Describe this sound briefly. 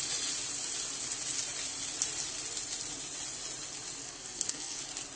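Chicken pieces and sliced garlic sizzling steadily in olive oil in a frying pan, slowly getting a little quieter, with a few faint clicks of metal tongs as the pieces are lifted out.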